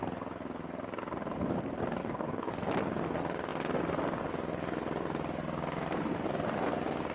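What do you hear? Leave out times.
V-22 Osprey tiltrotor flying in helicopter mode, its rotor and engine noise growing steadily louder as it approaches to land.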